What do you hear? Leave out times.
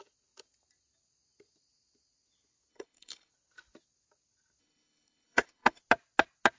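Sharp chopping strikes on bamboo, in quick runs of two to five blows with pauses between.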